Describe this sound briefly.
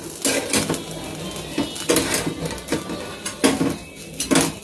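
A stainless steel spatula scraping and clinking against the wires of a hinged wire grill basket as it prises grilled fish off them: a dozen or so irregular sharp metal clinks.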